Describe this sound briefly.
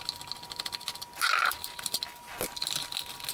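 Screwdriver work on a Black & Decker router's handle and housing: an irregular run of small clicks, taps and scrapes as screws are turned and plastic and metal parts are handled.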